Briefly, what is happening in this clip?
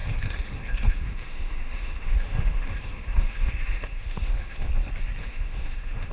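Mountain bike rattling and clattering as it rolls over a rough dirt trail, with irregular knocks and clicks from the bike, over wind rumbling on the camera microphone.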